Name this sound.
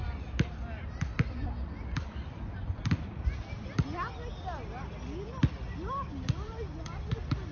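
knocks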